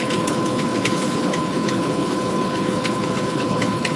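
Computer keyboard being typed on: irregular quick key clicks, over a steady electrical hum with a faint high tone.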